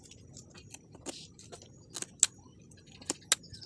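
A small knife blade cutting the tips off freshwater snail shells: several light, sharp clicks and cracks at uneven intervals.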